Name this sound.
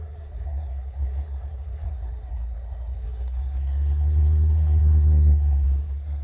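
car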